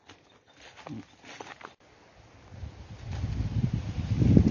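Wind buffeting the microphone outdoors: a low rumble that starts faint about three seconds in and grows louder. Before it the sound is very quiet, with a few faint rustles, and it breaks off abruptly a little over one and a half seconds in.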